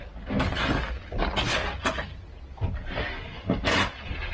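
A heavy timber beam being manoeuvred against a concrete-block wall: a run of short scraping and knocking noises, the loudest about four seconds in.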